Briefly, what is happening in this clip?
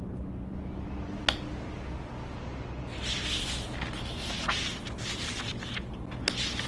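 Rustling and handling of a book's paper pages, in irregular bursts, with a few sharp clicks and a low steady hum underneath.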